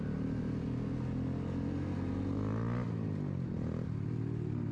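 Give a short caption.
Honda Grom's small single-cylinder four-stroke engine heard from the rider's seat while riding slowly in heavy traffic.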